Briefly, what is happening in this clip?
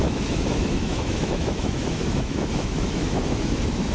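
Surf breaking and washing along the shore, a steady loud rush under heavy wind buffeting on the microphone.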